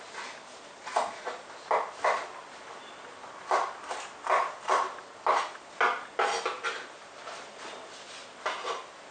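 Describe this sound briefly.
Kitchen knife chopping vegetables on a wooden cutting board: quick runs of sharp knocks, several strokes at a time, with short pauses between the runs.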